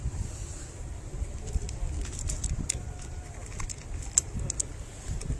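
Wind buffeting the microphone with a steady low rumble, over a cat crunching dry kibble close by in short, crisp clicks that come more often in the second half.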